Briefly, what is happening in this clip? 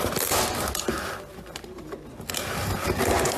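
Cardboard shipping box being handled and opened on a wooden bench: irregular rustles, scrapes and clicks of cardboard.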